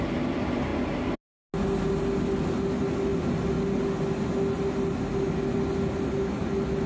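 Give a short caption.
Roller-conveyor shot blasting machine running: a loud, steady mechanical drone with a hum.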